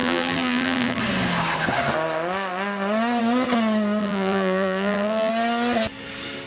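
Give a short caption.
Rally car engine running hard at high revs: the pitch falls, climbs again and is held high with a wavering note.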